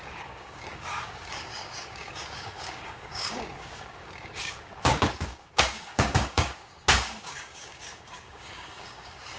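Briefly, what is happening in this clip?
Wooden staff striking a hanging heavy bag.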